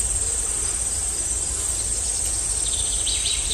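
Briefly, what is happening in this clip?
Insects droning in a steady, high-pitched, even buzz from the summer vegetation.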